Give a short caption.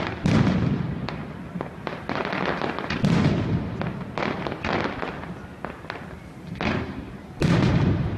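Aerial fireworks going off: a steady string of sharp bangs and crackles.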